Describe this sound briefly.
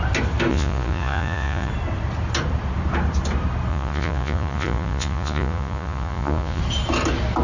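Scattered metal clicks, taps and scrapes of hands working inside a steel pellet-grill barrel, fastening a temperature sensor in place with a screw.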